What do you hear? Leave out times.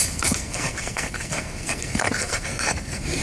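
Gloved hands scraping and patting loose soil, with the rustle of work clothes and scattered sharp clicks and taps.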